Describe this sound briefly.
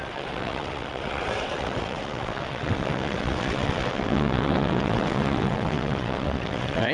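Sea surf washing and breaking against the rocks of a breakwater, with wind buffeting the microphone.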